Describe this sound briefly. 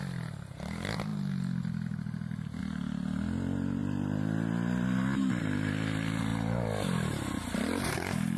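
Four-stroke pit bike engine revving up and down again and again as the rider works the throttle around the track, its pitch climbing and dropping with each pull.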